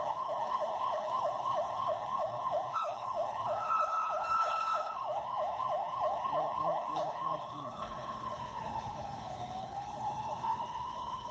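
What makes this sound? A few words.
siren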